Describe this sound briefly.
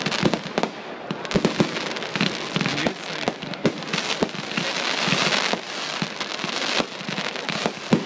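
Aerial fireworks going off in a rapid, irregular series of sharp bangs as shells launch and burst.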